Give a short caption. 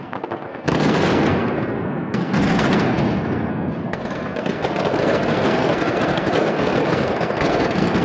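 Mascletà by Pirotecnia Vulcano: dense, unbroken strings of firecrackers (masclets) going off in a continuous rattle of bangs.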